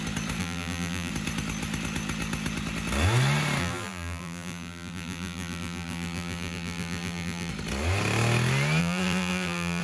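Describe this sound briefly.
Two-stroke chainsaw mounted in a chainsaw mill, starting a lengthwise rip cut through a sycamore log.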